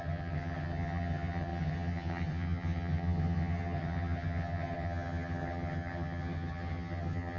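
Train running, a heavy steady rumble under a whine that rises a little and then slowly falls in pitch.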